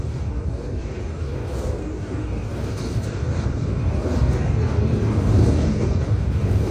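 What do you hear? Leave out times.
Double-stack intermodal well cars of a freight train rolling past close by: a steady loud rumble and clatter of steel wheels on rail.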